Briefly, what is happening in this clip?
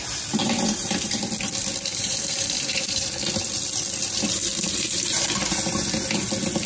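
Water from a newly installed Crea touch-on kitchen faucet's pull-out spray head pouring into a stainless steel sink.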